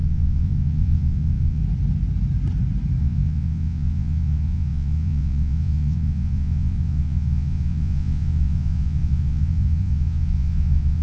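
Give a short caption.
Steady low rumble of a passenger ferry under way.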